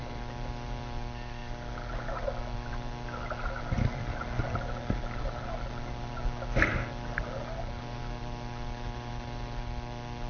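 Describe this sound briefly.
Muffled underwater ambience picked up through an action camera's waterproof housing.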